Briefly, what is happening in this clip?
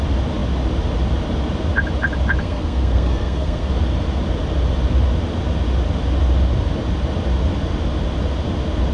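Steady, loud cockpit noise of an Airbus airliner on approach, from airflow and engines, heavy in the low end.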